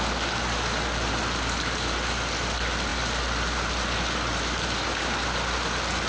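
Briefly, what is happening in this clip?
Steady rain falling on a marina's water, docks and moored boats, picked up by a phone's onboard microphone.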